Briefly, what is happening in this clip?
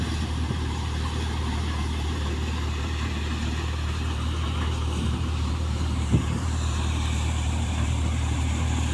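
Tractor-driven cutter thresher running steadily under load as crop is fed in: a steady low engine hum under the machine's noise.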